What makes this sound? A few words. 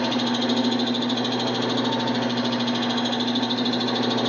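lathe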